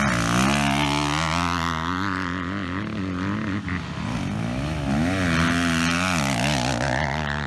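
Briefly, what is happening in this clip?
Motocross dirt bikes ridden hard through a corner one after another, their engines revving up and down in pitch as the riders back off and accelerate out.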